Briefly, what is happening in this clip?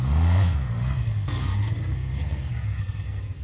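ATV engines revving and easing off, their pitch rising and falling several times.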